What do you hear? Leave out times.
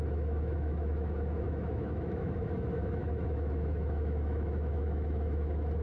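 Steady jet airliner cabin noise at cruise: engine and airflow roar with a strong deep drone.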